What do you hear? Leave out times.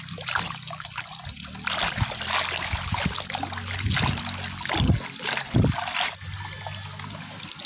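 A hand swishes and splashes a bunch of water spinach (kangkung) in pond water to rinse it, in irregular splashes.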